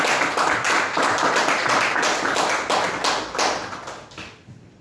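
Small audience clapping to welcome a speaker onto the stage, the applause thinning and dying away about four seconds in; one sharp tap near the end.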